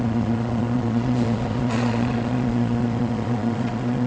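Steady low electrical mains hum from powered equipment, with two faint clicks about one and a half and two seconds in.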